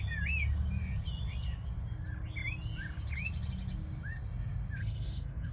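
Songbirds chirping, many short notes sweeping up and down, thick in the first second and sparser after, over a steady low rumble.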